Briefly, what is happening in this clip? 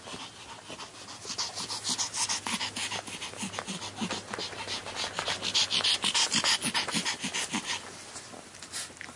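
Chihuahua panting in quick, rhythmic breaths, in two long bouts.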